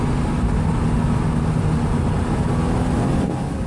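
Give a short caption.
The 2015 Subaru WRX's turbocharged 2.0-litre flat-four engine is heard from inside the cabin, running steadily under way over tyre and road noise.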